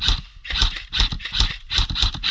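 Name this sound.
airsoft gun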